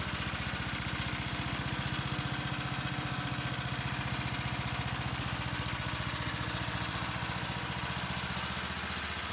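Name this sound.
lawnmower engine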